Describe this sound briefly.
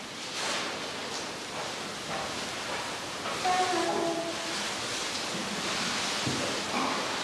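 Steady hiss of room noise in a church, with faint footsteps and shuffling as people move about, and a few brief murmured voices.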